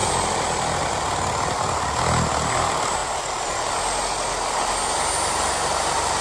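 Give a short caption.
Power saw running steadily as it cuts through a water-filled PVC pipe flush at the check valve.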